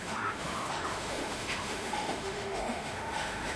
L'Aquila, Piazza d'Armi - 2017-05-22 03-Mercato pzza d'Armi